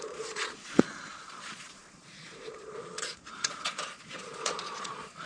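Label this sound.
breathing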